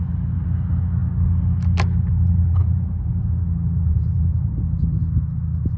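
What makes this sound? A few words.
rocks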